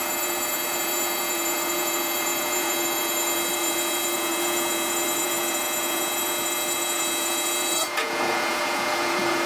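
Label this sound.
welding arc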